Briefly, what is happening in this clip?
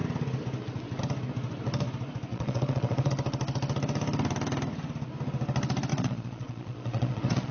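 Royal Enfield Bullet 350's single-cylinder engine running with a rapid, even exhaust beat, with louder stretches and short blips of throttle.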